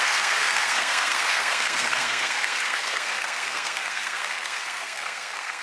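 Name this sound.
audience applause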